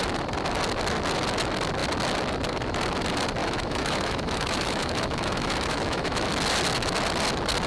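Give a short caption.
Loud, steady wind noise on the microphone of a camera on a moving motorcycle, with the motorcycle's engine running under it.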